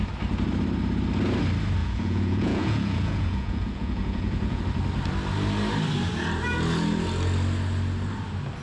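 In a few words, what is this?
motorcycle engine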